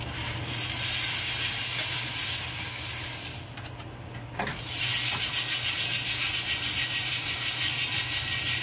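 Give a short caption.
A small machine's motor hums steadily.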